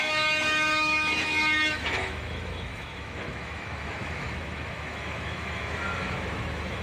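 A tractor horn sounds loud and steady, then cuts off about one and a half seconds in. After it, the low steady rumble of diesel tractor engines running goes on.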